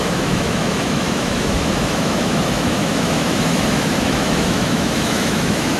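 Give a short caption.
Sea waves breaking and washing over rocks along a rocky shore: a steady rush of surf.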